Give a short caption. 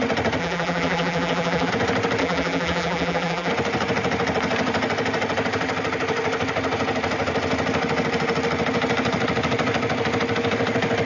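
Bernina 790 sewing-and-embroidery machine running an embroidery stitch-out: a faint, steady whir of its motor and needle mechanism.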